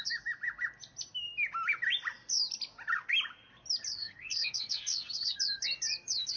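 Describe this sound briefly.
Small songbirds calling.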